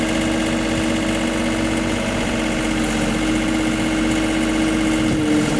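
Case CX39B mini excavator's diesel engine running steadily close up while the boom and arm are worked. Its tone shifts slightly near the end.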